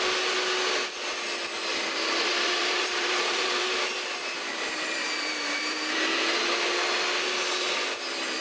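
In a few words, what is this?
table saw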